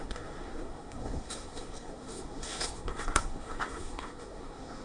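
Dry, stiff lasagna noodles being handled and laid into a baking dish: scattered light clicks and taps as the rigid sheets knock against each other and the dish.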